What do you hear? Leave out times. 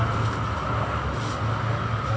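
Steady background rumble and low hum of room ambience.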